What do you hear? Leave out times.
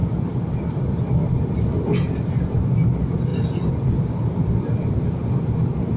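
Cabin noise of an Airbus A330-300 on approach, heard from a window seat over the wing: a steady low roar of its Rolls-Royce Trent 700 engines and rushing air.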